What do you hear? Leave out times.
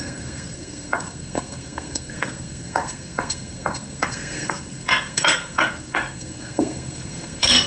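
A wooden spoon scraping melted butter off a plate into a ceramic mixing bowl.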